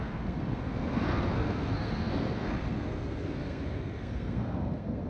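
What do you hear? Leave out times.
Paramotor engine running in flight, with wind rushing over the microphone.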